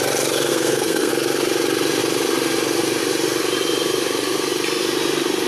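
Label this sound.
vehicle engine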